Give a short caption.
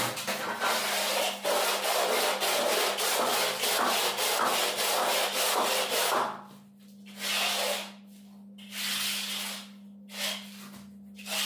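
Plastic hand float rubbing fresh bark-beetle (koroed) decorative plaster on a wall to raise its grooved texture: quick repeated scraping strokes in spells, broken by short pauses.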